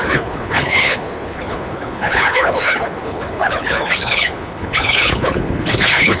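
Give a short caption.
A flock of laughing gulls calling over one another in a dense, continuous chorus of quick, repeated cries as they crowd and compete for scattered food.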